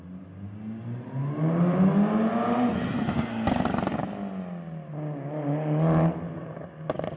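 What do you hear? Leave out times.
Several short car clips run one after another. First a car accelerates hard toward and past, its revs climbing through two gears before fading away. Next a red Mitsubishi Lancer Evolution's turbocharged four-cylinder runs at steady revs as it drives alongside.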